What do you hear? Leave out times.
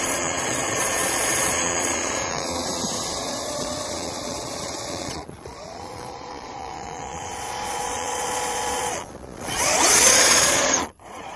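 Electric motor and gear drive of a scale RC off-road truck whining under load as it ploughs through deep snow, the pitch rising and falling with the throttle.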